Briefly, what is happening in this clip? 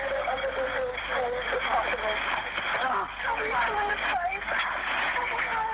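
Recorded police two-way radio traffic: voices over a narrow, crackly radio channel, garbled and hard to make out.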